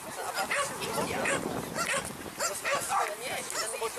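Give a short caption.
A dog barking in short, sharp barks at uneven intervals, about nine of them.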